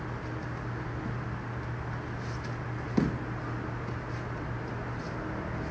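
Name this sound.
footsteps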